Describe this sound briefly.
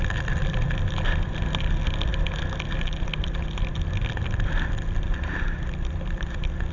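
Wind buffeting a pole-mounted camera's microphone, with the steady hiss and scrape of a board sliding and carving over snow.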